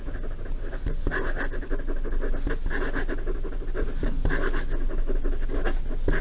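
Fine steel nib of a Penbbs 456 fountain pen writing quickly in cursive on notebook paper: an irregular run of short scratching strokes, one after another.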